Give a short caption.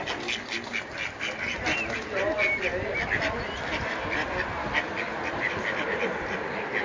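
Mallard ducks calling: a steady stream of short, high peeps from a brood of ducklings swimming with their mother.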